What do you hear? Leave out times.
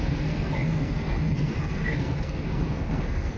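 Running noise of an electric train heard from inside the carriage while it travels at speed.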